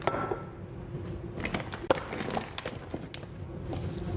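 Groceries being set down on a kitchen counter: a scatter of light taps and knocks as packaged items and produce are placed, with one sharper click a little after one and a half seconds in, over a faint steady hum.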